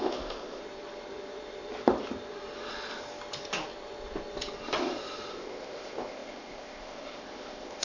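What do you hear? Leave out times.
Metal ring cutter pressed by hand down through a peeled raw potato onto a plastic cutting board: a few soft knocks and scrapes.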